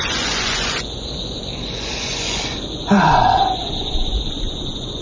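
Steady high-pitched chirring of night insects, crickets, with a burst of TV-static hiss during the first second. About three seconds in comes a short vocal sound that falls in pitch.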